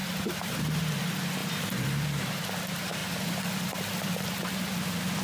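Steady rain with scattered drips and small taps, over the low, steady hum of a Jeep Wrangler TJ's engine as it crawls slowly over rocks. The engine note rises briefly about two seconds in.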